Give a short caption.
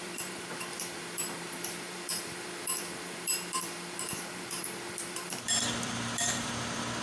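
Metal fork and spoon clinking against a bowl as a salad is tossed.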